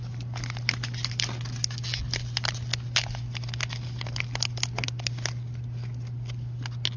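Thin crimped packet wrapper being torn and crinkled open by hand, a run of sharp crackles that thins out near the end, over a steady low hum.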